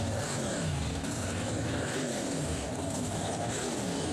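Chevrolet S-10 drag truck's engine revved in short blips about once a second, its pitch rising and falling back each time while the truck is staged before a grudge race.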